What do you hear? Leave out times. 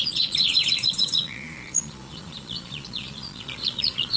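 Male house finch singing to attract females.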